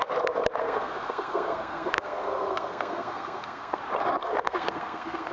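Mountain bike rolling and splashing over a wet, stony road: a dense rushing noise broken by irregular rattles and knocks from the bike.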